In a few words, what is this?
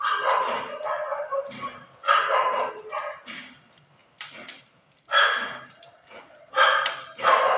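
dog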